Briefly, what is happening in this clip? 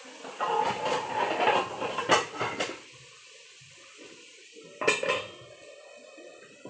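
Metal utensils and cookware clattering at a frying pan.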